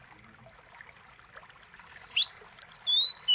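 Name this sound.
magpie-robin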